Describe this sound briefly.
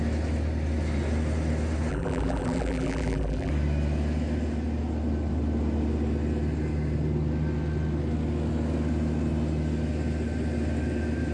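Diesel engine of a Ditch Witch horizontal directional drilling rig running steadily, its note shifting slightly a couple of times.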